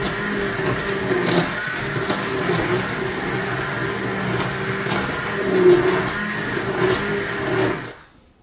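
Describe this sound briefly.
Electric blender motor running, its pitch wavering and dipping as it works, as when puréeing soup.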